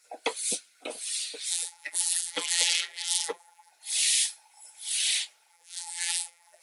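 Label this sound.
hand rubbing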